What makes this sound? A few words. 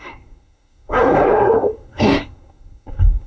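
breathing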